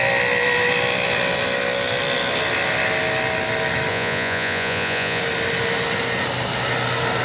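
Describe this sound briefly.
Heavy rain pouring onto a city street with a steady hiss, while traffic, auto-rickshaws among it, runs through the wet road, engines rising and falling as vehicles pass.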